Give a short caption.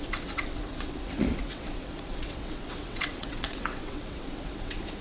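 Scattered small clicks and taps of plastic gearbox parts being handled as a small drive belt is worked back onto the gears of a robot vacuum's wheel assembly.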